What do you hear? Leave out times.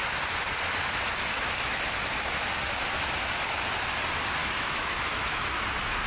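Fountain jets splashing into their basin.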